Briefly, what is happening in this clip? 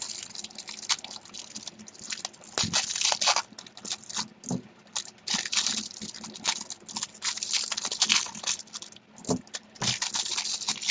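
Thin clear plastic packaging crinkling and tearing in irregular bursts as new electrical switches and a socket are unwrapped by hand.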